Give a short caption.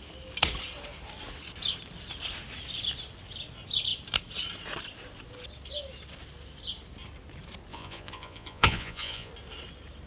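Small birds chirping over and over, with a dove giving a low coo now and then.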